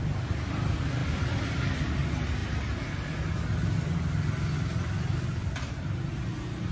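Street traffic, with a motor scooter and cars passing and a steady low engine rumble.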